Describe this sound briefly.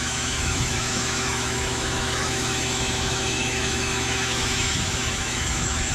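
Eureka canister vacuum cleaner running steadily while its hose nozzle is drawn over a dog's coat, a constant motor hum under a rush of air.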